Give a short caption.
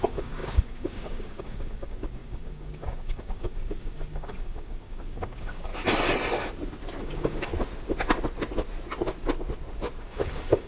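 Close-miked ASMR eating sounds of mousse cake: many small wet mouth clicks and smacks as it is chewed, with light taps of a metal spoon.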